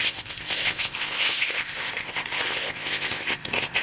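White paper wrapper of an ice cream bar being pulled open and peeled off by hand, a continuous crinkling and rustling with many small crackles.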